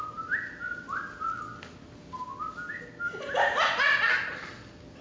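Two runs of short whistled notes, each stepping upward in pitch, followed by a burst of audience laughter about three seconds in.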